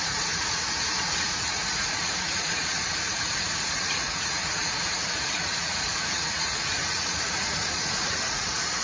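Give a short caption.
Machinery running steadily: an even engine hum with a hiss over it.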